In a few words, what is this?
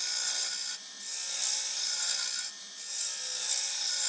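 wood lathe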